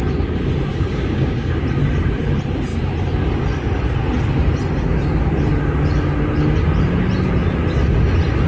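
Steady low rumble of distant engine noise, with one engine hum slowly rising in pitch. Faint small bird chirps sound high above it.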